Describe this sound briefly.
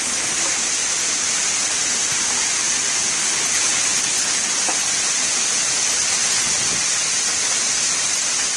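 Hailstorm with heavy rain: hail and rain falling on the lawn, pavement and parked cars in a dense, steady hiss.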